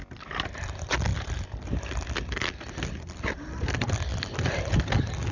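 Scooter wheels rolling over snowy pavement: a rough rumble with many sharp clicks and knocks, growing louder and steadier about halfway through.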